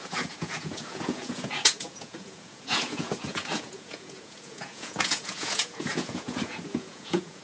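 Shih Tzu scrambling after a ball on floor mats: irregular bursts of paw scuffing and sharp knocks, the sharpest about two seconds in, with busier flurries near three seconds and between five and six seconds.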